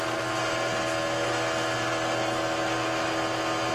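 Bench-mounted electric motor-generator set running steadily, a loud even hum and whine made of several fixed tones, with no change in speed.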